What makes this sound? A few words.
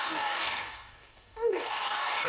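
baby laughter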